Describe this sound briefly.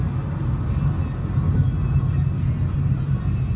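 Steady low rumble of a car's engine and road noise, heard from inside the cabin.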